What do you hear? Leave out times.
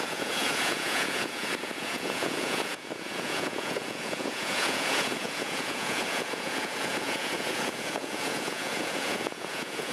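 DB class 218 diesel-hydraulic locomotive working hard up a steep grade, heard from an open coach window behind it, under a steady rush of wheel, rail and wind noise with faint engine tones.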